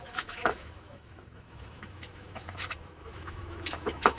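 A knife cutting soft coconut barfi on a steel plate: a few faint, scattered clicks and light knocks as the blade meets the plate.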